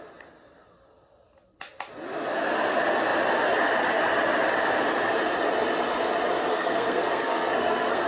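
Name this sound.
hair dryer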